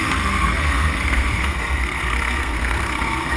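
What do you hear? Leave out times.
Go-kart engine running hard, heard from on board the kart.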